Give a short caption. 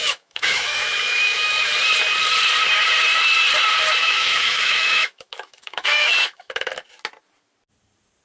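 Cuisinart Smart Stick immersion blender running in a stainless steel cup, puréeing mushy canned hot peppers into sauce. It runs briefly, stops for a moment.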